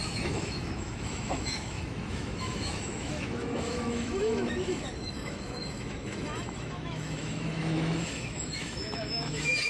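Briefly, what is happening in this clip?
Passenger train coaches rolling slowly into a station, wheels running on the rails.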